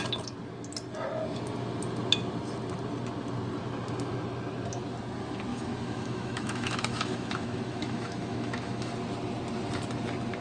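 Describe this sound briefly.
Nurungji (scorched rice) sheets frying in a shallow layer of hot oil in a pan, sizzling and crackling steadily.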